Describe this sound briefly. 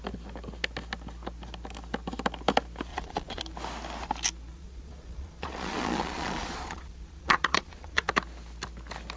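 Small screwdriver working the screws out of a plastic VHS cassette shell.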